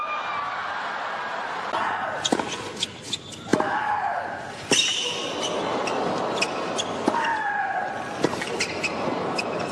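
Tennis rally on a hard court: rackets strike the ball with sharp single pops, now and then a second or so apart, over steady crowd noise from a large stadium.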